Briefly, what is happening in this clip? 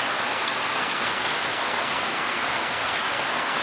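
Steady heavy rain falling on garden tree leaves and the ground.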